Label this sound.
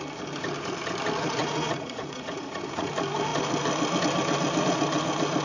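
sewing machine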